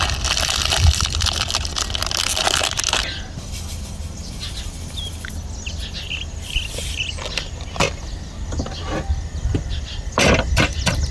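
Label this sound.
mortar and pestle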